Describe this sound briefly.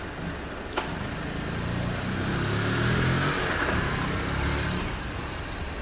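City street noise, with a motor vehicle passing close by.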